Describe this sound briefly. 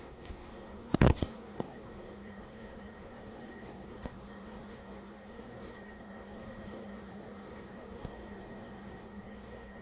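Steady electrical hum from aquarium equipment.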